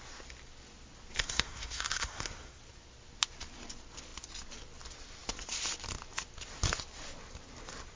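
Paper and card rustling and scraping in short bursts as layered sheets are handled and shifted, with a light knock about six and a half seconds in.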